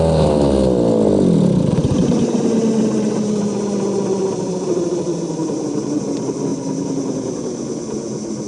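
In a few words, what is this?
boat motor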